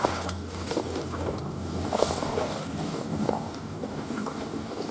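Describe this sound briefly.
Water sloshing and splashing in irregular bursts, with scattered knocks and rustles, as people wade and sweep a hand net through a shallow creek and its weeds.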